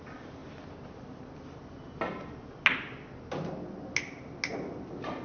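Pool balls on a billiard table: about one and a half seconds in, a cue tip strikes the cue ball, and a moment later comes a sharp, loud click as the cue ball hits an object ball. Several lighter clicks and knocks follow over the next couple of seconds as the balls strike the cushions and a ball drops into a pocket.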